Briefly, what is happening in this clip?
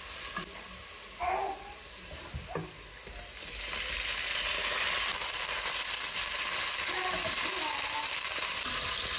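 Onions and chicken pieces sizzling in hot oil in a nonstick pot, stirred with a plastic spatula that scrapes and taps against the pot.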